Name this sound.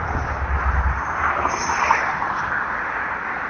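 traffic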